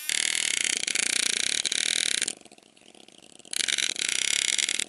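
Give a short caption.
Engraving graver buzzing in on-off bursts as it cuts scrollwork into a sterling silver ring.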